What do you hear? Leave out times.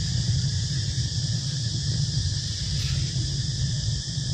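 Forest insect chorus: a steady, unbroken high-pitched drone over a low steady rumble.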